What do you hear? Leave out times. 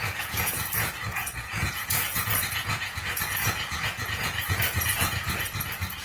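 French bulldogs panting rapidly, the quick breaths going on throughout, with a few short clicks among them.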